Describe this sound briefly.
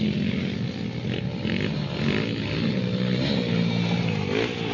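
Motocross dirt bike engines revving hard, the pitch repeatedly climbing and dropping as the bikes accelerate and shift around the track.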